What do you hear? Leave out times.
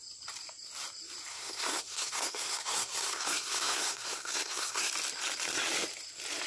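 A blade chopping into a banana plant's soft, fibrous trunk: irregular knocks, some single and some in quick runs, with rustling and tearing of banana leaves and stalk sheaths. Insects chirr steadily in the background.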